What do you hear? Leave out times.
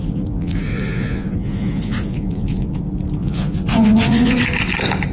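Fork and spoon scraping and tapping on a ceramic plate as they cut into a baked stuffed bell pepper, a series of short scrapes and clicks over a steady low hum.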